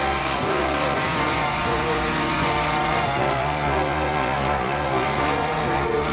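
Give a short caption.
Brush cutter's small engine running steadily at high speed, its shredder blade mowing through weeds.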